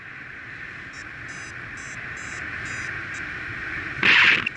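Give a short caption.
Wind rushing over the microphone in flight under a paraglider.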